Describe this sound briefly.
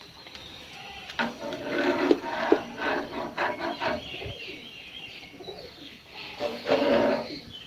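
Metal spoon stirring noodles in a small pan of water, scraping and clinking sharply against the pan a few times. Birds chirp in the background.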